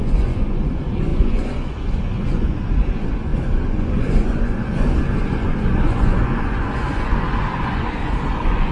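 Steady road noise of a car driving at expressway speed: tyres on asphalt and engine rumble, with no sudden events.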